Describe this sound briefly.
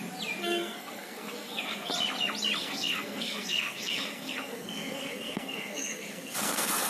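Caged parakeet calling: a short pitched call.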